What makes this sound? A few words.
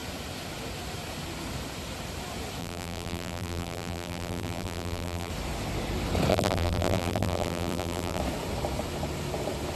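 fountain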